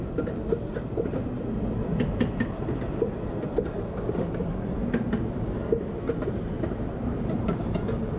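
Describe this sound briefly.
Metal spoon clinking and scraping against stainless-steel containers as spiced sweet corn is mixed, in irregular clinks over the steady hubbub of a busy shopping mall.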